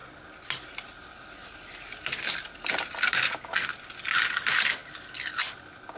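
Adhesive vinyl stencil film being peeled off a painted wooden round: a run of short, sticky ripping pulls over a few seconds, after a faint click about half a second in.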